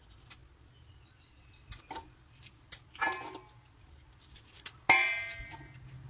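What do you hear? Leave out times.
Kitchen knife cutting okra pods over a stainless steel bowl: irregular light clicks and taps as the blade cuts and pieces drop into the bowl. A few of the hits make the steel bowl ring.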